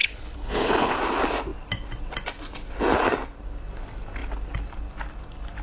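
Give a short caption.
Close-miked mouth sounds of eating instant noodles: wet chewing clicks throughout, with two loud slurps of noodles.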